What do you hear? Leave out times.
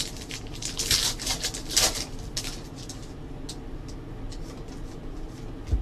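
Foil trading-card pack wrapper being torn open and crinkled.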